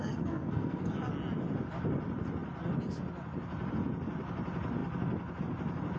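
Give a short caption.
A boat engine running steadily at cruising speed, a constant loud drone with a steady hum.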